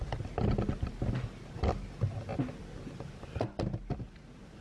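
Handling noise at a table: a few scattered knocks and clicks, with two sharp clicks close together about three and a half seconds in.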